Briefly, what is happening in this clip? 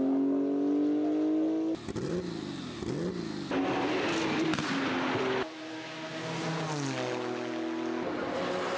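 Turbocharged Porsche 911-based race cars' flat-six engines revving hard, rising and falling in pitch through gear changes as the cars accelerate and pass by. It comes as a string of short clips.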